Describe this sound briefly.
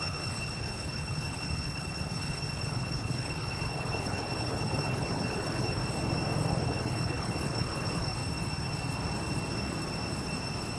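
Steady, high-pitched cicada drone in the forest canopy, holding one shrill pitch with fainter overtones above it, over a low rumble.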